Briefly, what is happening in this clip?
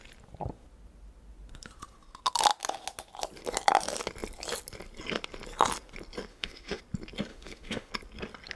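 Close-miked eating of Dickmann's chocolate-coated marshmallows: the thin chocolate shell crackles and crunches as it is bitten and chewed, with softer chewing between the bites. There are three bursts of louder crunching.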